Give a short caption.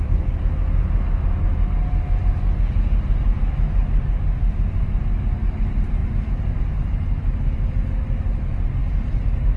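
Steady low wind rumble buffeting the microphone.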